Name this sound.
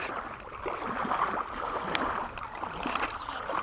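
water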